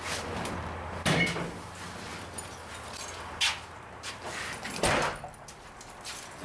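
A few separate clunks from a BMW E30 as the hood release is worked from the driver's footwell, then the driver's door shutting with a thump about four and a half seconds in, the loudest knock.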